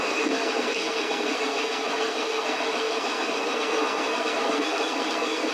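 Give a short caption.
FDM 3D printer running a print: its stepper motors whine in steady tones that switch on and off as the print head moves.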